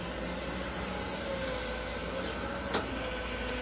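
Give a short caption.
Kobelco SK200 tracked excavator working: its engine runs steadily under a whine that wavers in pitch as the arm digs. A few sharp knocks come through.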